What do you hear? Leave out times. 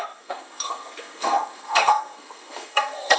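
Mixing bowls and metal kitchenware clattering and clinking as dishes are handled: a run of irregular knocks and clinks, some ringing briefly.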